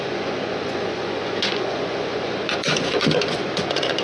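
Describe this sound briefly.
Small sharp clicks and taps from a screwdriver and a plastic siren housing being handled while the back-plate screws are taken out.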